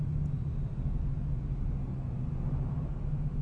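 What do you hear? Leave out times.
Steady low mechanical hum, a constant drone with no change.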